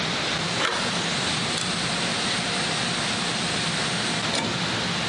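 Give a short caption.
Hydraulic silicone compression-moulding press running, with a steady hum and hiss from its pump.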